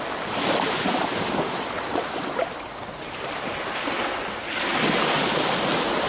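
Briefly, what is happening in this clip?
Sea waves breaking on the shore.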